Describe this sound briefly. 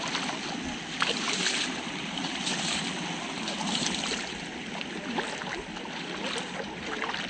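Fast-flowing floodwater rushing over a road, a steady churning hiss that swells louder several times.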